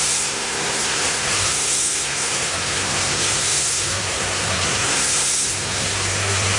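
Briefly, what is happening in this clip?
Water jets of a DW55-IO drum washer spraying a 55-gallon drum and the cabinet walls.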